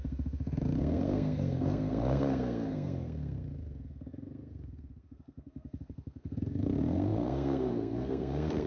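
Bajaj Pulsar N160's single-cylinder engine revved twice through dual side-mounted Akrapovic slip-on silencers with the dB killers removed. The revs rise and fall, dropping back to a pulsing idle between the two bursts.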